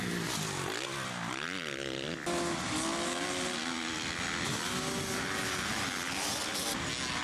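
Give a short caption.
Motocross dirt-bike engines racing, the pitch repeatedly rising and falling as the riders open and close the throttle and shift gears.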